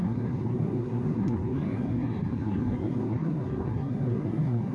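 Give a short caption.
Steady cabin noise of a Boeing 737 in flight on descent: engine and airflow noise heard through the fuselage, mostly low-pitched and even throughout.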